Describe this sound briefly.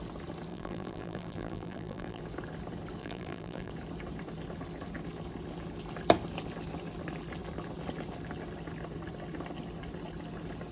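A metal spoon clinking against a ceramic serving bowl while sauce is spooned over fish.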